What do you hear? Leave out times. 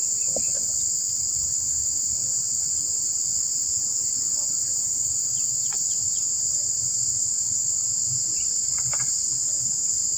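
Steady, high-pitched insect chorus droning without a break, with a couple of faint clicks.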